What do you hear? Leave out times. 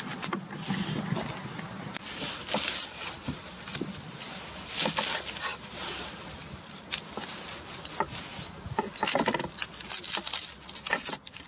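A kitchen knife peeling and cutting an onion on a wooden cutting board: irregular clicks, scrapes and taps of the blade against the board and the onion skin.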